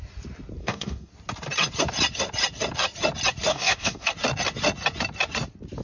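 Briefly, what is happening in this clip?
Farrier's flat rasp filing a horse's hoof.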